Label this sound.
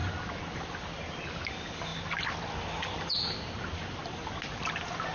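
bird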